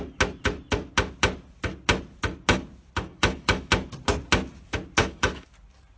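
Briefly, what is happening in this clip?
Hammer striking a nylon tap-down tool held against a car bonnet, knocking down a high spot in the panel.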